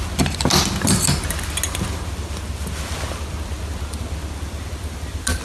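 A few light, sharp clicks and taps of small fly-tying tools being handled and set down, several about half a second in and one near the end, over quiet room tone with a low hum.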